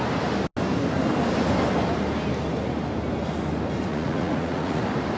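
Steady rush of ocean surf and wind on an open beach, briefly cutting out for an instant just under half a second in.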